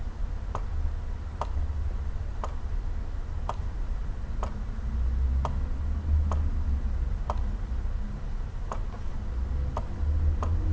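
Computer mouse clicking about once a second, single sharp clicks while input routing is assigned in software, over a faint low hum.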